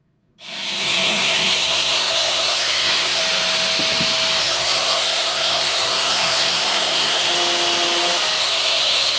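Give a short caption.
A couple of brief knocks.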